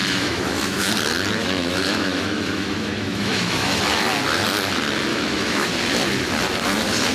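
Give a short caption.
Several motocross bike engines revving together as a pack races by, their pitch rising and falling continually as riders open and close the throttle.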